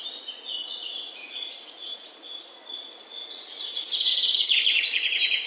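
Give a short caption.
Birds singing.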